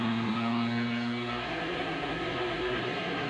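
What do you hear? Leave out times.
Suzuki Satria FU 150's single-cylinder four-stroke engine running and revved in several blips.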